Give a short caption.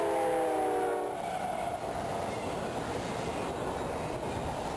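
Freight locomotive's multi-chime air horn sounding several blasts as it approaches, the last one long and dropping in pitch as the locomotive passes.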